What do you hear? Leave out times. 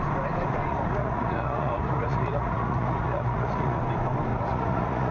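Inside a Mk4 Volkswagen Golf GTI at high speed, about 110 mph: a steady engine drone with heavy wind and road noise.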